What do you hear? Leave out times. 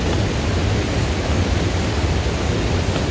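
Steady rush of a waterfall, an even roar of falling water with no change in loudness.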